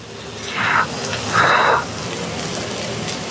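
Smashed baby potatoes frying in a pan, a low steady sizzle, with two short puffs of breath about one and two seconds in.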